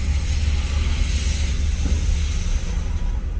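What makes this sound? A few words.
relief valve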